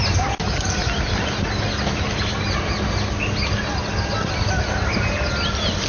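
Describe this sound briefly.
Scattered bird chirps and calls over steady outdoor background noise with a faint low hum.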